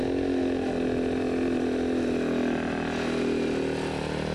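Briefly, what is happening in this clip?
A minibike's small single-cylinder four-stroke engine running under load at road speed, its pitch rising and falling again and again as the throttle is opened and eased off.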